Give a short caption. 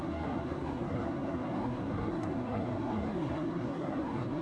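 Steady drone of a Boeing 737's jet engine and rushing air, heard inside the cabin from a window seat beside the engine, with a low hum holding one pitch throughout.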